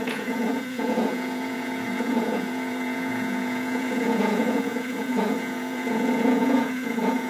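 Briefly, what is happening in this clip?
A jeweller's CNC engraving machine runs its spindle at a steady pitch while its pointed cutter cuts into a flat metal plate. The cutting noise grows louder and quieter in turns as the tool moves.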